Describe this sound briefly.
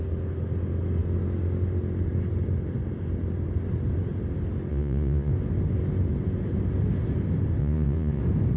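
Motorcycle engine running under way with road and wind noise.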